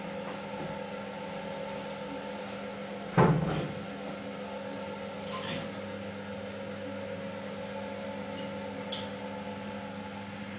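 Steady mechanical hum made of several constant tones. A single sudden thump comes about three and a half seconds in, and a light click near the end.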